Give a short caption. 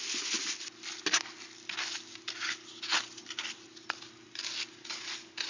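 Green plastic garden scoop scraping and tossing loose compost soil over food scraps.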